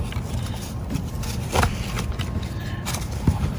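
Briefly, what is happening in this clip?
Nylon webbing of a crotch strap being worked through a slot in a metal backplate and its soft pad, a quiet scuffing.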